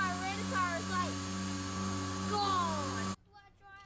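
A steady machine hum with a child's short, high vocal sounds over it; both cut off suddenly just after three seconds, leaving much quieter sound with a faint voice.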